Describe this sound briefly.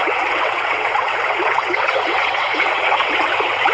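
Steady trickling running water, like a small stream.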